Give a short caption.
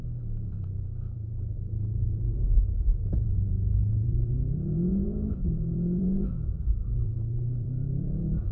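Subaru boxer engine pulling hard on a wet track.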